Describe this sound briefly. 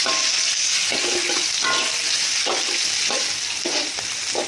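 Lemongrass and kaffir lime leaves sizzling in a hot wok, a steady hiss throughout, while a spatula scrapes and clinks against the wok in many short, irregular strokes, some with a brief metallic ring.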